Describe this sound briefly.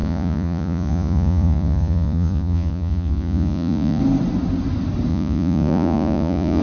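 Ford Mustang GT's 5.0-litre V8 with a Ford Performance exhaust, heard from inside the cabin while driving, its note swelling and falling back several times as the throttle is opened and lifted, over steady road rumble.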